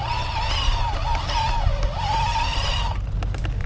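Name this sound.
electric motor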